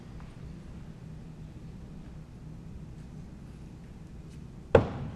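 Thrown axes striking wooden plank targets. The first hit is a sharp, loud knock with a short ringing tail about four and a half seconds in, and a second, softer knock follows well under a second later, over a low steady hum.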